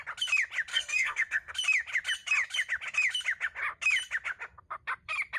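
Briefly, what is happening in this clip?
Caged grey francolin (teetar) calling.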